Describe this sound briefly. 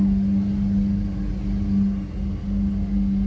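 Lamborghini Aventador SV Roadster's V12 engine through its Capristo exhaust, running at steady revs while cruising with a constant droning note.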